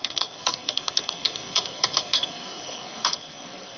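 Computer keyboard typing: a quick run of keystrokes over about two and a half seconds, then one louder key press near the end.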